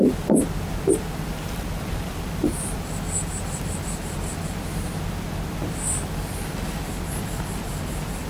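A pen drawing lines on a writing board, with short high squeaky strokes. Three short low knocks a second or so in, the loudest sounds here, and a smaller one later, over a faint steady hum.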